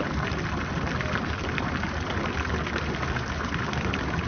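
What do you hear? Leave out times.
Steady splashing of fountain water, with a few faint clicks as fingers pick at the plastic wrap of a phone box.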